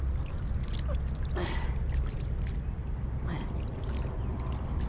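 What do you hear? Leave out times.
Pond water splashing as a freshly caught largemouth bass is dipped and rinsed in it.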